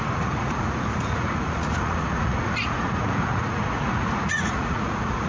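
Baby's short, high-pitched squealing laughs, three in all: a small one about three seconds in and two louder ones near the end.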